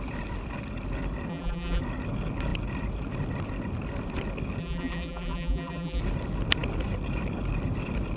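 Steady rumble of a bicycle riding on a tarmac path, tyre and wind noise on the camera microphone, with one sharp click about six and a half seconds in.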